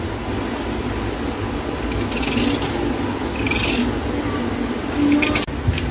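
A carrot rubbed on a small metal hand grater: three short scraping strokes over a faint steady hum.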